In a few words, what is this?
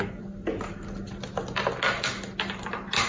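plastic toy pieces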